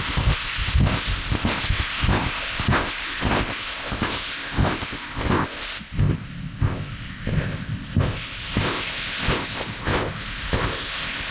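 Footsteps trudging through deep snow at a steady walking pace, over the continuous hiss of a plastic sled being dragged through the snow behind.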